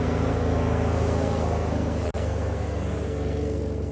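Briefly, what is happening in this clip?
Steady low drone of an engine running at constant speed.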